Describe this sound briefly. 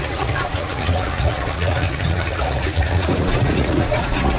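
Steady rush of stream water in a rocky pool, with splashing water as a jumper's splash settles.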